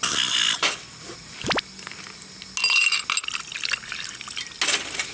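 Ice cubes clinking in a glass and shochu poured from a bottle over the ice, in several short clattering bursts with ringing glass notes and a brief rising pour.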